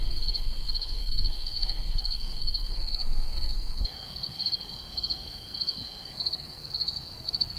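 Crickets chirping in a fast, steady, high-pitched pulsing trill, joined by a second steady high tone that stops and starts. A low rumble underneath is loudest early and cuts off about three and a half seconds in.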